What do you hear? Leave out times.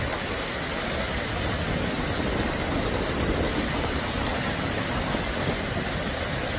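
Fast-flowing mountain creek rushing over a rocky bed, a steady roar of moving water.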